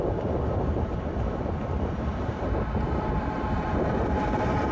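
Diesel locomotives at the head of a Union Pacific intermodal train running as they approach slowly, with wind buffeting the microphone. The sound grows louder about four seconds in as the lead locomotive nears.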